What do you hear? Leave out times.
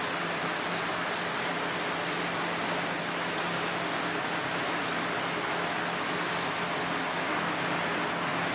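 Gravity-feed paint spray gun hissing as paint is sprayed, over a steady mechanical hum with a low drone.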